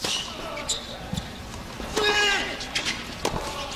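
A tennis ball struck with rackets during a point, starting from the serve: a few sharp pops about a second apart.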